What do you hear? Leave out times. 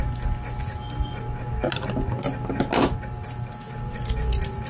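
Close-up eating sounds: biting and chewing soft white bread.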